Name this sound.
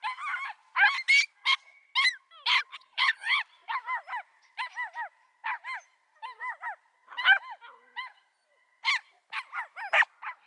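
dog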